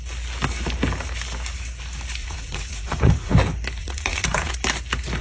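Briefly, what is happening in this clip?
Fingers crushing and crumbling dyed gym chalk blocks into powder: dry crunches and crackles at an uneven pace, with a few louder snaps as bigger chunks break.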